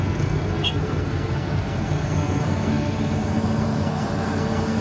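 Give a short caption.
Hitachi Zaxis 210F amphibious excavator's diesel engine running steadily under load with a steady whine as the machine crawls up the riverbank on its pontoon tracks.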